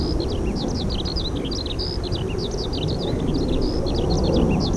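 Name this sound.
jet airliner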